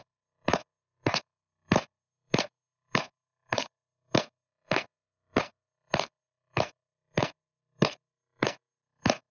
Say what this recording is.
Sound effects > Objects / House appliances
Tic-tac High Heels
High-heel footsteps recreated using two empty Tic Tac containers. The stepping pattern was carefully designed to mimic the natural rhythm of heels on a hard surface. The plastic adds a soft, rounded character to the sound, making it less sharp than real stilettos while still highly believable. If you'd like to support my work, you can get the full “High Heel Foley” pack on a pay-what-you-want basis (starting from just $1). Your support helps me continue creating both free and commercial sound libraries! 🔹 What’s included?
click, concrete, soft, plastic, tictac, foley, walking, rhythm, shoes, realistic, heels, recorded, highheel, dry, footsteps